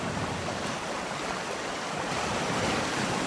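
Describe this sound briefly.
Ocean surf washing in.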